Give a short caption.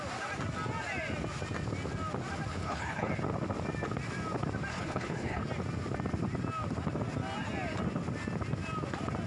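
Water rushing steadily over a low weir, with wind on the microphone. Over it, a group of men's voices shout, the raised-fist slogans of a protest.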